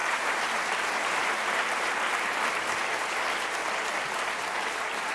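A large seated audience applauding steadily, beginning to ease off near the end.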